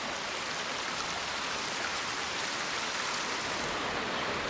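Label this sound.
stream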